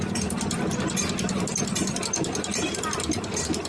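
Coil-winding machine's electric motor running steadily, spinning a transformer coil as enamelled copper wire winds onto it. A low hum is heard, with rapid, regular ticking over it.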